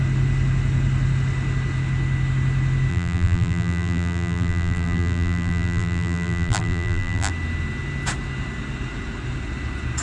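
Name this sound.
diesel locomotive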